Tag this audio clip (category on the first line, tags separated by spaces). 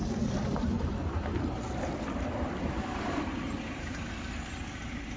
Sound effects > Vehicles
hervanta bus